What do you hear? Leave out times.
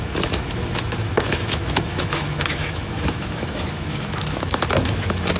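Paper gift bag being folded shut and taped by hand: the paper crinkles and rustles in scattered small clicks.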